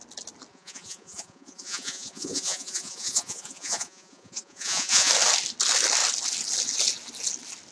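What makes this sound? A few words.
paper wrapper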